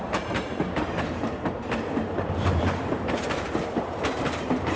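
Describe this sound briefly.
Train running on rails, its wheels clattering over the rail joints in a fast, even clickety-clack that goes on without a break.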